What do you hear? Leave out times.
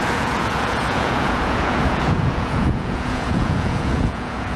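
A long-reach demolition excavator runs with a steady engine hum over passing road traffic.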